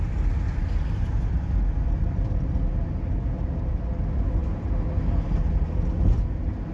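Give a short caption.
Road vehicle driving along a city street: steady engine and road rumble.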